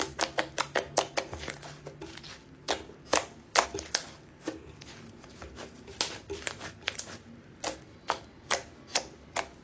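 Butter slime made with soft clay being pressed and poked with the fingers, giving many sharp clicks and pops. They come irregularly, sometimes in quick runs of several.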